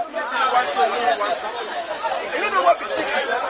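Several people talking over one another close by, a steady babble of overlapping voices; one man's voice starts again near the end.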